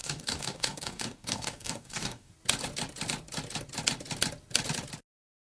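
Typewriter keys typing in quick, uneven runs of clacking keystrokes, with a short pause about halfway through. The typing stops a little past four and a half seconds in.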